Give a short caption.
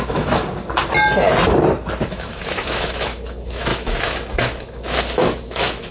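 Plastic zipper storage bag crinkling and rustling as it is held open and handled while marinated chicken is put into it.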